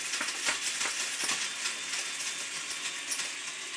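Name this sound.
blender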